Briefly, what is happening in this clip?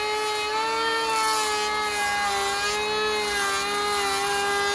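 DeWalt 18-volt cordless planer running at full speed, shaving a chamfer along the edge of a timber railway sleeper with its depth set to 1. The steady whine of the cutter block dips and recovers slightly in pitch as the blades bite into the wood.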